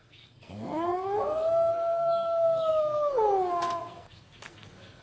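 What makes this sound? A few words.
howl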